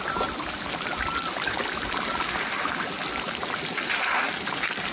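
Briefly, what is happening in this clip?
A stream running, a steady wash of water with many small bubbling notes and light ticks through it.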